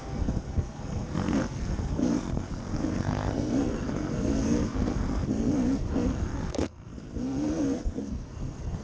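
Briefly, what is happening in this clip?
Off-road dirt bike engine revving up and down as it is ridden hard over a rough trail, heard from a helmet-mounted camera.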